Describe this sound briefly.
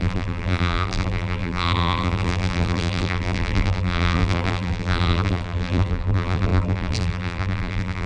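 Mountain bike running fast down a dirt forest trail, heard from a camera on the rider or bike: heavy wind rumble on the microphone and tyre noise, with frequent sharp knocks and rattles from the bike.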